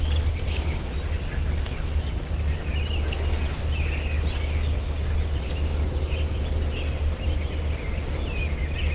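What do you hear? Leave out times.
Small birds chirping here and there over a steady low rumble.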